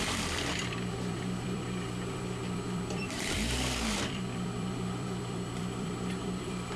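Sewing machine stitching a seam through fabric, batting and lining, running at a steady beat of about four pulses a second. There are two louder rushing bursts, one at the very start and one about three and a half seconds in.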